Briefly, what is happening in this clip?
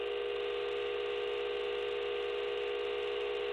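Pellet stove's Fasco convection (room) blower motor running with a steady humming whine and vibration, noise the owner is showing as a problem at startup.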